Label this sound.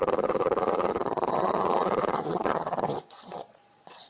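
dog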